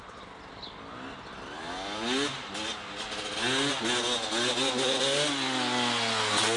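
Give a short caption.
Dirt bike engine revving again and again, its pitch rising and dropping as the rider works the throttle and clutch to hold a wheelie, getting louder as the bike comes closer.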